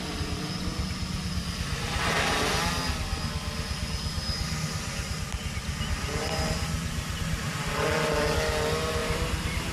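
Homemade F450 quadcopter's brushless motors and propellers droning in flight. The pitched hum swells twice, about two and a half seconds in and again near the end. A low, choppy rumble of wind on the microphone runs under it.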